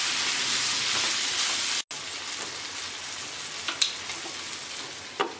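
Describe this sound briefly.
Watermelon rind and shrimp frying in a pan, sizzling steadily, while a spatula stirs them and scrapes and taps against the pan now and then.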